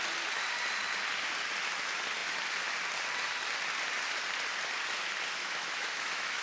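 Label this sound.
applause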